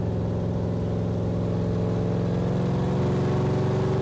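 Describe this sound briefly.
LSX V8 of a 1968 Camaro SS running through a 2.5-inch stainless steel exhaust, heard from the cabin while driving.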